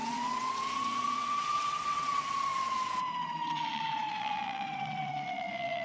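A siren wailing: its pitch climbs for about two seconds, sinks slowly for the next five, and starts climbing again near the end. A rain-like hiss under it cuts off about halfway through.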